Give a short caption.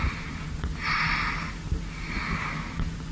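A person breathing close to the microphone.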